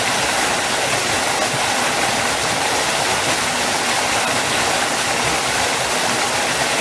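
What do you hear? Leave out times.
Kegon Falls, a tall plunge waterfall, with its water falling and crashing into the basin below in a steady, unbroken rush.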